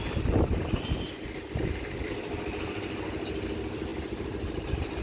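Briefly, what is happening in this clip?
Steady outdoor rumble of vehicle noise with hiss, heavy in the low end.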